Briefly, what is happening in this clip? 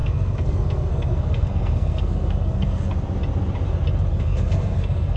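Semi truck's diesel engine running steadily at low revs as the tractor-trailer is backed up.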